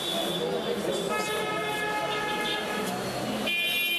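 A vehicle horn sounds in one long, steady blast of about two and a half seconds, starting a little over a second in. A second horn-like tone of a different pitch starts near the end, over a murmur of background voices.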